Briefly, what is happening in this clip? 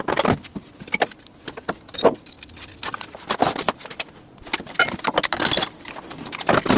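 Metal hand tools and parts clinking and clattering as they are picked up and set down during a workshop tidy-up: irregular clinks and knocks.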